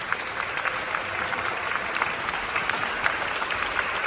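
Audience applause: dense, steady clapping from many hands.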